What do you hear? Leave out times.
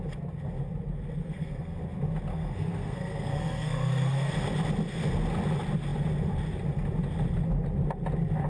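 2011 Subaru WRX's turbocharged flat-four engine driven hard on a dirt rally course, its note rising and falling, with a steady rush of tyres and road noise underneath.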